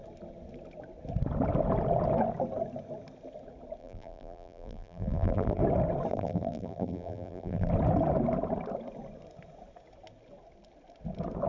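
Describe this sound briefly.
Scuba diver breathing underwater through a regulator.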